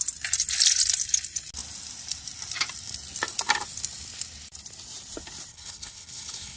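Hotdogs sizzling and crackling in a frying pan on a gas camp stove, heaviest in the first couple of seconds, with a few louder pops about three and a half seconds in.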